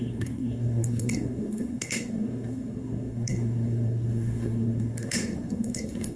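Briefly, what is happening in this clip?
Diagonal cutters clicking and snipping as they work at the crimped end cap on a bicycle brake cable.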